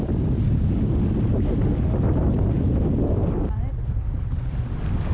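Wind buffeting the microphone, a loud, steady low rumble over water noise from a boat out on open, choppy water. About three and a half seconds in, the sound suddenly thins out in the middle range.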